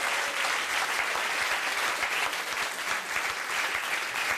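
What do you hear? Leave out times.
Studio audience applauding: dense, steady clapping from many hands that holds at an even level throughout.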